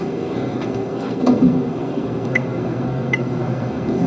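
Snack vending machine keypad beeping twice, about a second apart, as a two-digit selection is keyed in, over a steady low hum. A brief louder sound comes about one and a half seconds in.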